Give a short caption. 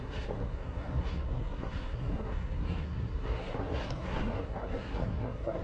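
Road noise from a moving vehicle: a steady low rumble with irregular rattles and knocks as it drives over a rough road.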